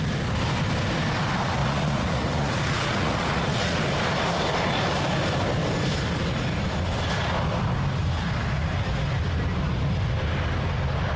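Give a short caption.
Boeing 737 jet airliner's engines at takeoff thrust during the takeoff roll.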